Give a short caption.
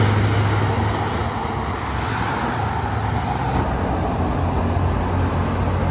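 Highway traffic with heavy trucks passing.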